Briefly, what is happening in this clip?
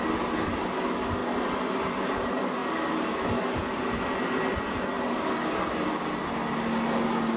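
Sanitaire SC679J upright commercial vacuum cleaner running steadily with a Vibra-Groomer II brush roll, pushed back and forth over carpet. Its motor keeps a steady whine over the rush of air.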